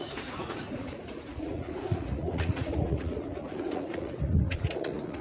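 A flock of Kasuri pigeons cooing together in a low, continuous murmur, with scattered sharp clicks among them.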